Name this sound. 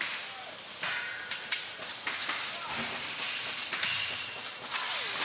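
pneumatic tool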